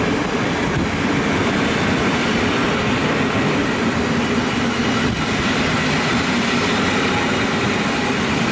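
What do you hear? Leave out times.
Intercity passenger coaches rolling past along the platform as the train pulls into the station: a steady loud rumble of wheels on rail with thin, high squealing tones from wheels and brakes.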